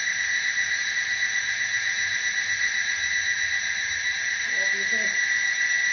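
Timken-type lubricant load tester running under load: the steel test pin pressed against the spinning rotor gives a steady high-pitched squeal, metal rubbing on metal through a film of engine oil, the rubbing that leaves a big scratch on the pin.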